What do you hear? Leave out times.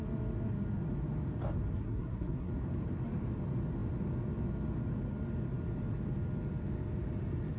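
Inside the cabin of an Airbus A220-300 during takeoff and initial climb: steady, loud noise from its Pratt & Whitney PW1500G geared turbofans at takeoff thrust, heard from a window seat beside the wing.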